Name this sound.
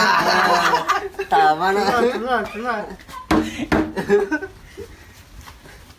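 plastic container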